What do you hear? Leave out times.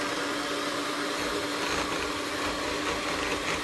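Electric hand mixer running steadily, its beaters whisking egg and cream in a glass bowl.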